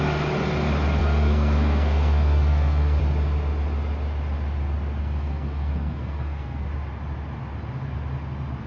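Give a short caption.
Series 2900 narrow-gauge diesel multiple unit pulling away from the platform.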